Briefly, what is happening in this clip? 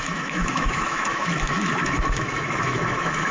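Underwater ambience: a steady mechanical whine over a hiss, with scattered short low thumps.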